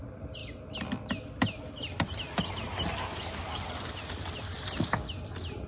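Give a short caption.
Birds chirping in mangrove forest.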